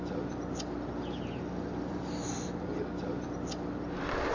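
A steady low hum with faint high chirps and ticks repeating about every three seconds; near the end, the rolling noise of skateboard wheels on concrete comes in louder.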